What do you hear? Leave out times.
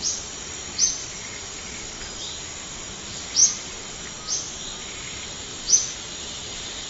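Outdoor insect drone, a steady high-pitched hum.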